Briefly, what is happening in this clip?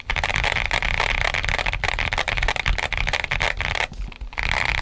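Typing on a modded GAS67 mechanical keyboard, the 'crunchy' build, with Gazzew U4T tactile switches, MG White SA-profile ABS keycaps, tape mod, IXPE sheet and polyfill.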